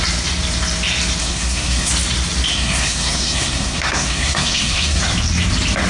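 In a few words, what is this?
water tap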